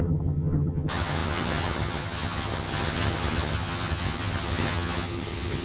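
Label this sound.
rain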